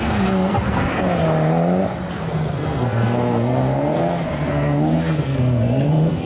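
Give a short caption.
Mitsubishi Lancer Evolution rally car's turbocharged four-cylinder engine revving hard.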